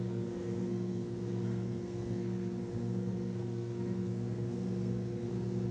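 Steady cabin drone of an MD-80's tail-mounted Pratt & Whitney JT8D turbofans in the climb after takeoff: an even rushing noise under several steady low hums.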